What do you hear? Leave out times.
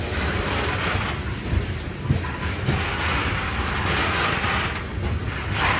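Loaded coal hopper cars of a long freight train rolling past: a steady rumble of steel wheels on the rails.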